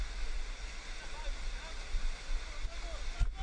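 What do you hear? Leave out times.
White water surging and rushing around rocks, a steady churning rush that swells and eases in waves.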